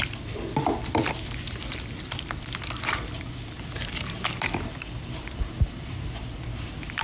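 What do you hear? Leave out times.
Green jiggly slime being squished and pressed by hand, giving irregular sticky pops and crackles.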